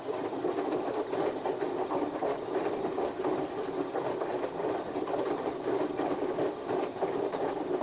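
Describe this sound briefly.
LG Turbowash 6 Motion front-loading washing machine's drum turning during the first rinse, wet laundry tumbling and splashing in the water with many small thuds over the motor's running.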